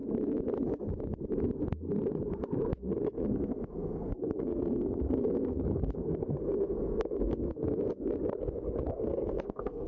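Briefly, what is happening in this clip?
Muffled underwater rumble and rush of water on a submerged camera, with frequent small clicks and crackles throughout.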